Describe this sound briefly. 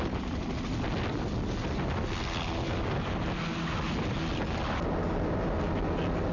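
Light helicopter's rotor and engine noise, with wind buffeting the microphone as it lifts off and passes overhead.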